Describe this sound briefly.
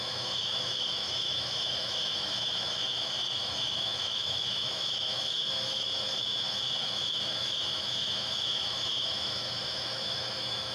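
The high, pulsing chirr of an audiovisual performance's soundscape, like crickets.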